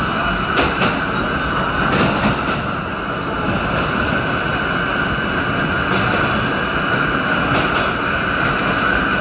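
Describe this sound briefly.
R32 subway train pulling out of a station and accelerating into the tunnel.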